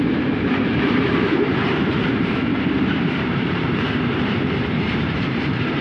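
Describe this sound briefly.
Container wagons of an intermodal freight train rolling past along the platform: a steady, loud noise of wheels on rail.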